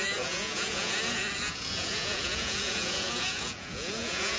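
Several youth two-stroke motocross bikes racing, their engines revving up and dropping again and again as the riders work the throttle and shift.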